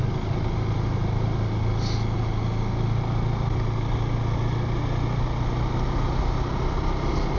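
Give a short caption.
The single-cylinder engine of a 2018 Husqvarna Svartpilen 401 runs steadily under way.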